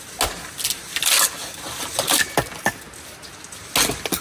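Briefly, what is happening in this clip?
Hatchet splitting firewood into kindling on a wooden chopping block.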